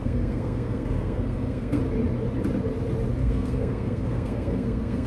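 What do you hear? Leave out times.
Steady hum of snack-bar kitchen machines, with a few light clicks and clinks of food preparation.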